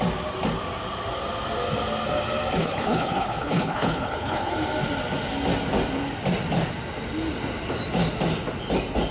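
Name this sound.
electric train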